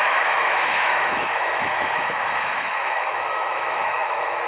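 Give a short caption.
Jet aircraft engines running.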